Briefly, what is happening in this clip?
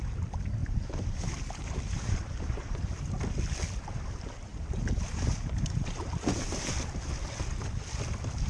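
Wind buffeting the microphone over water rushing and splashing at the bow of a kayak being towed through choppy water by a hooked fish. The splashing comes in irregular surges.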